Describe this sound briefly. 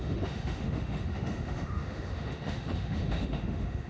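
Amtrak bilevel Superliner passenger cars rolling past: a steady rumble of wheels on rail with scattered sharp clicks from the track.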